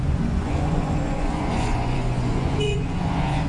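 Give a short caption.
Busy city street traffic: cars and heavier vehicles running past in a steady low rumble.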